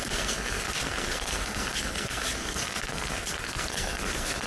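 Rain falling on an umbrella: many irregular taps of drops hitting the canopy over a steady hiss of rainfall.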